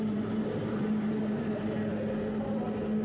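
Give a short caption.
Racing outboard motors on the kyotei boats running at full throttle as the field races past, several engines blending into one loud, steady drone that shifts a little in pitch.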